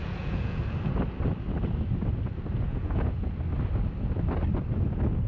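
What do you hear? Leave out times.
Wind rushing over the microphone of a camera on a moving motor scooter, a steady low rumble with the scooter's engine running underneath.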